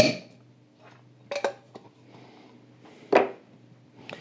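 A few separate clinks and knocks of a teaspoon and spice jar against a glass mixing bowl and the worktop while paprika is spooned into oil.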